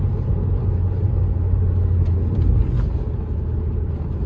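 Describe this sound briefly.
Ford Focus SVT's 2.0-litre four-cylinder engine and road noise heard from inside the cabin while driving.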